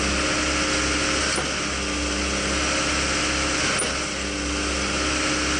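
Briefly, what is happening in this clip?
Putzmeister truck-mounted concrete line pump running under load.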